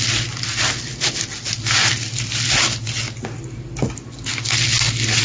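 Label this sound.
bubble wrap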